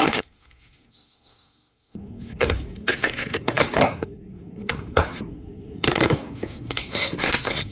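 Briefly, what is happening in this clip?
A string of separate kitchen sounds with no speech: water sloshing and dripping as chicken feet are washed by hand in a glass bowl, clinks of glass and dishes, and short noisy bursts of cooking.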